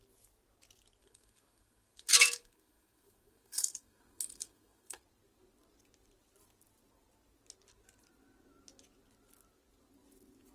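Handling noises from repotting a plant: four brief scrapes or rustles, the loudest about two seconds in, then only faint scattered clicks.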